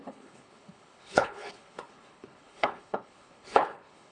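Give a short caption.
Large kitchen knife slicing a cucumber on a heavy polyethylene cutting board. A few separate cuts come first.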